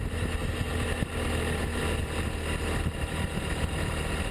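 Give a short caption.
Ducati Hypermotard's L-twin engine and exhaust heard close up from the rear fender while riding.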